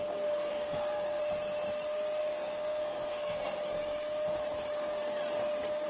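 Canister vacuum cleaner running with a steady whine and airflow hiss. Near the end it is switched off and the whine begins to fall in pitch as the motor spins down.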